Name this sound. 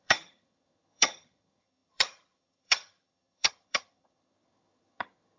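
hammer and axe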